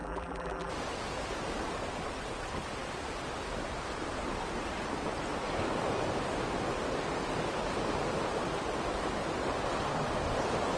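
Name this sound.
river rapids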